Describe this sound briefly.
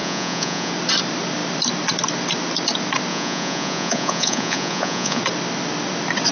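Typing on a computer keyboard in irregular runs of keystrokes, mixed with mouse clicks, as team names are entered into an online list randomizer.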